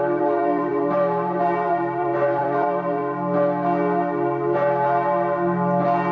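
Church bells pealing. The bells are struck about once a second, each stroke rising over a long, steady ringing hum.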